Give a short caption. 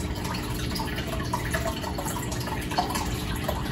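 Aquarium water bubbling and trickling, with many small irregular drips and plops, over a faint steady hum.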